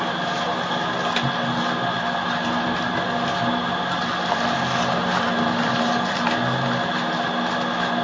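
Steady hum of a small electric motor holding several constant tones, with a few faint clicks and rustles of packaged goods being handled.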